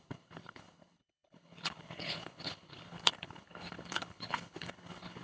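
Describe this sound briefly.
Close-miked hand eating.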